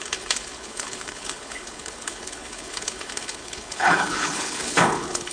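Tofu scramble sizzling and crackling in a frying pan on low heat, with two louder scrapes as a spoon scoops it out of the pan about four and five seconds in.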